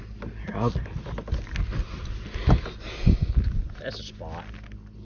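Handling noises as a fish is unhooked in a landing net: two dull knocks about halfway through, with brief low speech before and after and a faint steady hum underneath.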